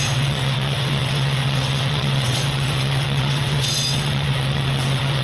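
A steady machine drone with a constant low hum, with a few short high-pitched sounds on top, the clearest about three and a half seconds in.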